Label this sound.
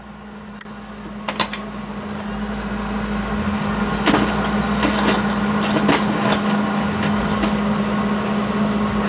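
welder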